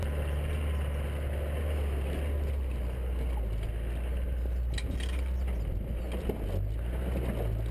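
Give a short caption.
A 4WD's engine running under load as it drives over a sandy track, picked up by a camera mounted on the outside of the body, with tyre and wind noise.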